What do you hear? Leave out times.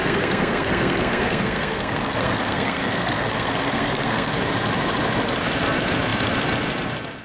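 Industrial sewing machine running at speed, its needle mechanism clattering rapidly and evenly as it stitches an embroidered appliqué onto heavy velvet.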